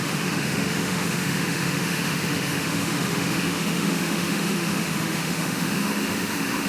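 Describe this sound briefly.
John Deere 5045D tractor's three-cylinder diesel engine running steadily under load as it drives a rear rotary tiller through a flooded rice paddy.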